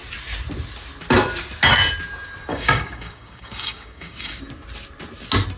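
A spatula stirring thick rava kichadi in a metal pan: a few sharp knocks and clinks against the pan, the loudest about one and a half seconds in, with soft scraping between.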